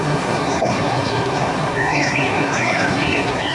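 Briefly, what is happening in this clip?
Songbirds chirping and singing over a low steady engine hum from a small motorboat moving slowly along the canal.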